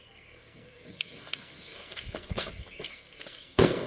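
Small Diwali firecracker: its lit fuse spits and crackles for a couple of seconds, then it goes off with one short bang near the end, which falls flat.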